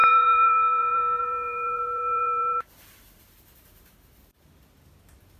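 Metal singing bowl struck once with a mallet, ringing with several steady overtones that waver slowly in loudness. The ring cuts off suddenly after nearly three seconds.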